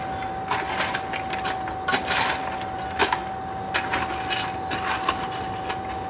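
Lumps of coal clinking and scraping as they are raked about in a coal forge with a metal rod, in irregular bursts. Under it runs the steady whine of the hair-dryer blower feeding air to the fire.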